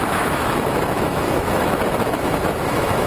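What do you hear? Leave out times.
EPP-foam FPV model plane in flight, heard through its onboard GoPro: a loud, steady rush of air and propeller noise with a faint motor whine underneath.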